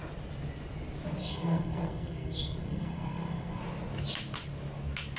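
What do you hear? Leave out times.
Sharp plastic clicks, mostly in quick pairs, as hands work the terminals and wiring of an opened multi-socket extension outlet.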